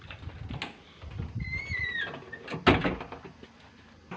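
A metal-framed glass door being handled: a few light clicks and a short falling squeak, then the door shutting with a loud bang about three seconds in.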